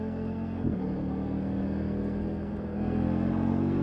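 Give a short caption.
Ducati Multistrada V4 Rally's 1158 cc V4 Granturismo engine under hard acceleration.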